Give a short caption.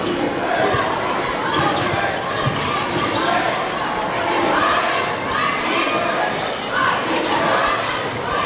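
Basketball being dribbled on a hardwood gym floor, repeated bounces in a large hall, over constant crowd voices from the bleachers.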